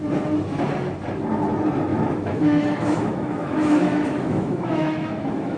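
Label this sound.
crowd chatter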